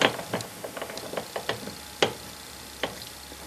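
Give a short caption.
Steel jaw of a three-jaw scroll chuck being slid into its slot while the scroll is turned by hand to catch it: a string of irregular light metal clicks and scrapes.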